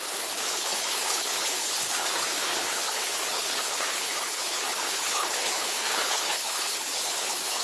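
Heavy rain pouring onto a paved alley and shallow floodwater running over it: a steady, loud hiss of falling and flowing water.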